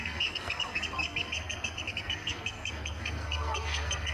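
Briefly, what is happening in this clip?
Eurasian oystercatchers in a piping display: a long, fast trill of shrill piping notes that carries on with only brief lulls.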